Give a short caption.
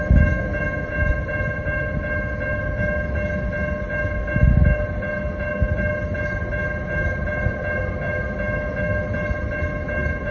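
Loaded container freight wagons rolling past over a level crossing: a steady low rumble of wheels on rail, with a few heavy wheel thumps. Over it runs a steady ringing of several high pitches that does not change.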